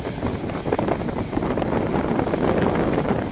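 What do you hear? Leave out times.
Train running along the track, heard from an open window: a steady rumble with quick rattles and knocks from the wheels and carriage, and wind buffeting the microphone.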